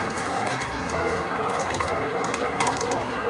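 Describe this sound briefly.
A metal spoon stirring and scraping a hot herbal decoction in a steel saucepan, over a steady hum from the induction cooktop.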